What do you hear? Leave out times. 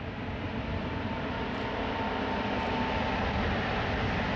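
Airbus A320neo's Pratt & Whitney PW1100G geared turbofan engines running as the airliner rolls along the runway toward the listener.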